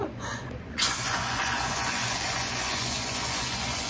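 Aerosol can of whipped cream spraying in one long, steady hiss. It starts suddenly about a second in and runs until just before the end.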